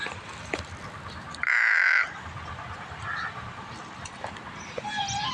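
A pet crow gives one loud caw about two seconds in, over faint background noise.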